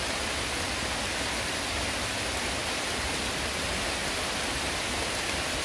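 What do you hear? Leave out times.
Steady rain falling on forest vegetation: an even, unbroken hiss.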